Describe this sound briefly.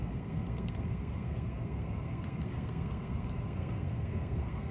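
Running noise of the Kuroshio limited express heard from inside a passenger car: a steady low rumble of wheels on rails with a faint steady whine and a few sharp clicks.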